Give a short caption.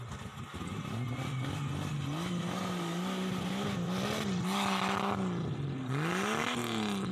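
Off-road 4x4's engine revving up and falling back again and again as it drives over the dirt mounds, growing much louder as it comes close and passes by.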